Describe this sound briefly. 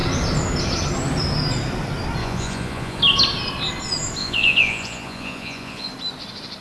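Birds chirping in short, scattered calls over a low, steady outdoor hum.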